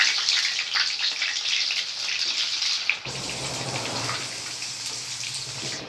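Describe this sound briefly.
Hot oil sizzling and crackling as chicken-and-potato rolls deep-fry in a kadai.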